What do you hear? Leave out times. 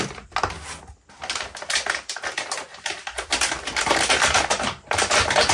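Metallized anti-static shielding bag crinkling and crackling as it is handled and pulled off a motherboard.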